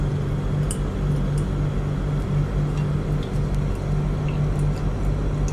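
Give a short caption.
Thick pan sauce with chopped vegetables poured from a frying pan into a wire-mesh strainer, squishing and dripping through into a bowl, with a few light clicks over a steady low hum.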